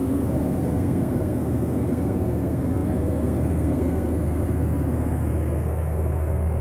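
Steady low drone of airliner cabin noise: the aircraft's engines and air systems running, with a strong deep hum that holds level throughout.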